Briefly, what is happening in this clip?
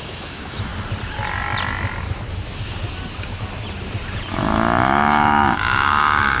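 Cape buffalo calling with deep, drawn-out moo-like calls.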